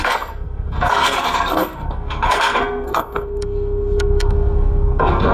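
Steel tie-down chains clinking and rattling against each other and the trailer's wooden deck as they are handled. Near the end there is a denser metal clatter as the trailer's steel ramp is taken hold of.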